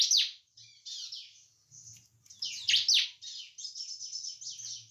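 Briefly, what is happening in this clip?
Caged bar-winged prinia (ciblek) singing persistently.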